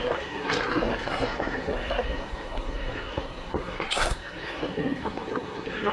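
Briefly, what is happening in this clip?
Frogs calling at a night-time pond, with soft splashes and sloshing of someone wading through shallow water a few times.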